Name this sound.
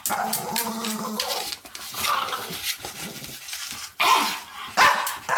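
dog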